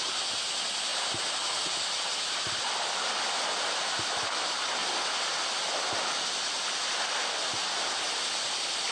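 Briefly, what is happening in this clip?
Water splashing and sloshing as a polar bear swims and thrashes in a pool, with a few small knocks.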